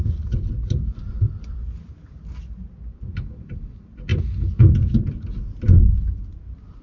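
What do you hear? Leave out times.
Handling noise while working on a furnace control board: scattered knocks and clicks of a screwdriver and tools.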